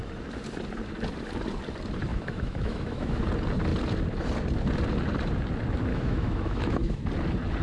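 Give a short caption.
Wind rumbling on a GoPro microphone as a mountain bike rolls fast down rocky dirt singletrack, with frequent sharp knocks and rattles from the tyres striking rocks and the bike clattering over the rough ground.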